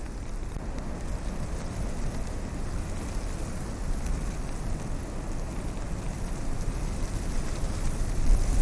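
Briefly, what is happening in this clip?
Air rushing over the microphone of a quadcopter in flight.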